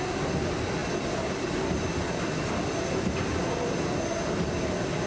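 Engine-room noise of a Liberty ship's three-cylinder triple-expansion reciprocating steam engine running under way: a loud, steady mechanical din with a thin high whine over it.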